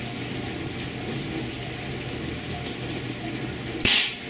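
An Air Arms S410 .22 calibre PCP air rifle firing a single shot about four seconds in: one sharp crack that dies away within half a second.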